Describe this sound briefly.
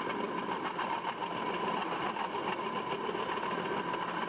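Railroad motorcar (track speeder) engine running steadily as the car travels along the rails.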